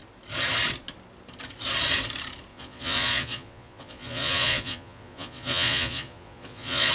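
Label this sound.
file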